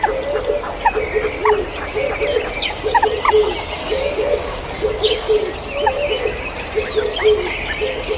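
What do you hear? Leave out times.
A chorus of frogs croaking and birds chirping.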